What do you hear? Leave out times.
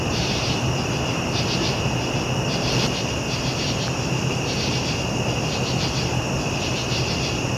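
Night insects calling in a continuous chorus.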